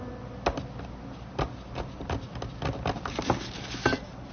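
Scattered light clicks and taps of small metal hand tools and camera parts being handled and set down on a work mat, most crowded between about two and a half and three and a half seconds in.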